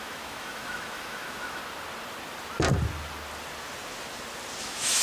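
A plastic wine glass knocked off a cat's head lands on a towelled table: one sharp knock with a brief hollow ring that sinks in pitch, about two and a half seconds in. A short rustling hiss follows near the end.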